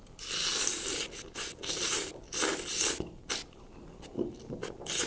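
A person eating noodle soup close to the microphone: chewing and mouth noises in a run of short crackling smacks, starting about half a second in.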